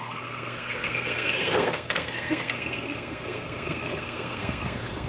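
Small electric motor of a remote-control toy spider whining in a wavering high tone for about three seconds, with a few sharp knocks around two seconds in and again near the end.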